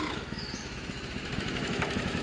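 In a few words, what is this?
motor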